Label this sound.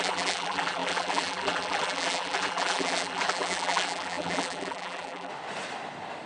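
freight train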